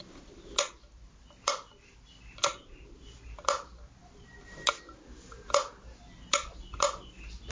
Light Switch
A light being turned n and off. Recorded with a Sony IC.
OWI, Flick, Light, Click, On, Off, Switch